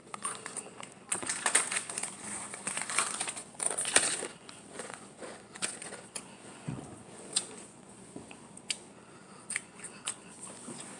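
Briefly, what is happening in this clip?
Crinkling of a plastic snack packet and crunchy chewing of a snack, heard as irregular crackles and clicks.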